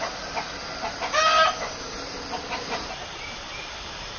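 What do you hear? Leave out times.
Chickens calling, with a rooster crowing, in a few short calls spread over a steady high drone.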